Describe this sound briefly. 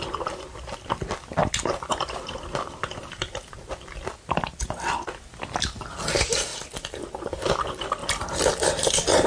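Close-miked eating of grilled beef large intestine (daechang): biting, crunching and wet chewing.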